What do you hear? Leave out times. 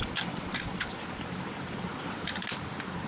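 Sharp plastic clicks as a Nokia 215's green back cover is handled and snapped onto the phone body.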